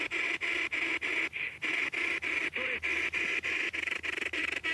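Spirit box sweeping rapidly through radio stations: a steady chopping of static and broken radio fragments, about seven bursts a second.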